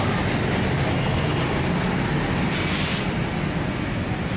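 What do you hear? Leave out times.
Steady rumble of a running vehicle or road traffic, slowly fading.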